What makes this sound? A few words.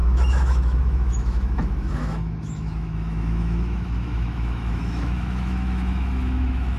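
truck engine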